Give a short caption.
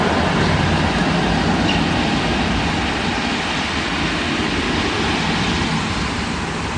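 Road traffic from a nearby street.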